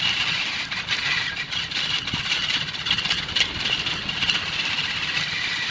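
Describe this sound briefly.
Turning tool cutting into a large wooden blank spinning on a wood lathe: a continuous rasping cut with a high whine and many small clicks from the chips.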